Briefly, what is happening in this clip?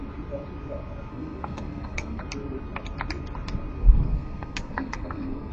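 Irregular series of short, light key clicks, like keys being pressed off-camera.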